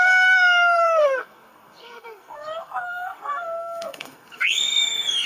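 Rooster crowing: one long, loud crow lasting about a second and a half, dropping in pitch at its end, then a second, quieter crow. Near the end comes a short, loud, shrill cry.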